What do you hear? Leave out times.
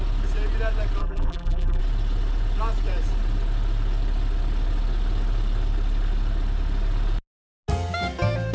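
Small wooden fishing boat's inboard engine idling with a steady low hum, with scattered short gliding calls over it.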